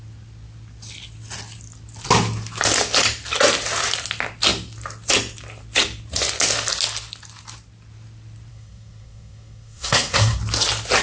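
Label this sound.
slime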